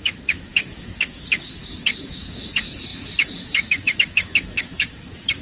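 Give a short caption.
Nestling bird begging at the nest.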